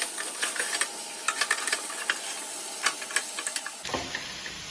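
A spoon stirring rice and chicken in a pressure cooker, with irregular light scrapes and clicks against the pot. It stops about four seconds in.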